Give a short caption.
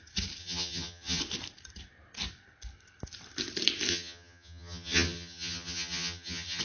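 Stone pestle crushing and grinding garlic, shallots, candlenuts and salt against a stone mortar (Indonesian ulekan and cobek).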